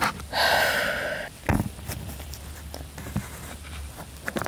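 A breathy sigh lasting about a second, followed by a single sharp knock, then faint small handling clicks.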